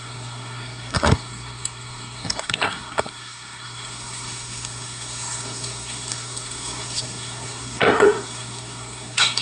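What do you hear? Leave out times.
Pancake frying in grapeseed oil under a glass lid: a soft steady sizzle with a low hum beneath it, broken by several sharp pops and clicks.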